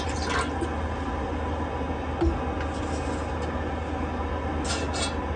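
Cooking things being handled on a small counter: a single sharp knock about two seconds in and a brief rustle near the end, over a steady low hum.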